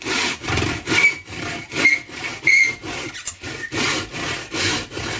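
Handsaw cutting through a wooden board with quick back-and-forth strokes, about two a second. The blade gives a brief high squeal on a few strokes in the first half.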